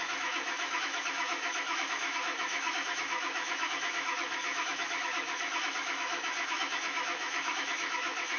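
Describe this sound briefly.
Starter motor cranking a 1991 Ford F-250's 7.3-litre IDI diesel V8 on a cold start.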